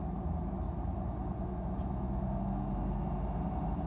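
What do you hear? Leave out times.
Cabin sound of a 2016 Nova Bus LFS city bus under way: a steady engine and drivetrain drone with road rumble, and a faint high whine that drifts slightly in pitch.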